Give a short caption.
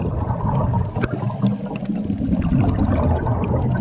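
Underwater sound through a camera's housing just below the surface: a muffled low rumble of moving water and divers' exhaled bubbles, with scattered small clicks and crackles.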